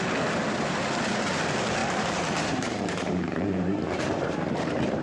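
Rally car driven hard past at close range, its engine at high revs. There are a few sharp exhaust cracks in the second half.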